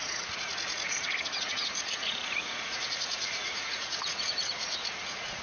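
Rapid, high-pitched chirping and ticking of small wild animals over a steady outdoor background hiss, with a low sound near the end.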